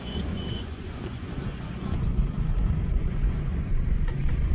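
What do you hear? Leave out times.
Road and engine noise heard from inside a moving car.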